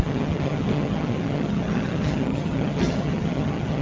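Steady low hum, with a sharp click about three seconds in and a fainter one just before it, as a plastic omelet maker is handled in the open microwave.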